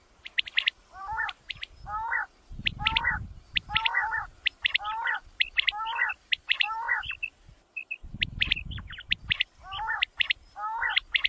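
Recorded quail calling in a fast, unbroken series of short repeated call notes, with sharp high clicking notes between them, played as a hunting lure call. Loud low rumbling noise comes in a few bursts underneath, the longest about two and a half seconds in and again about eight and a half seconds in.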